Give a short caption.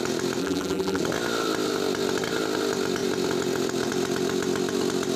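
Solo 60135 vintage 92cc two-stroke chainsaw engine running, with its throttle blipped several times, the pitch rising and falling in quick arcs.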